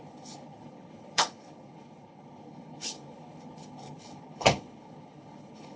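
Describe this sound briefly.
A handful of short, sharp knocks, about five in all.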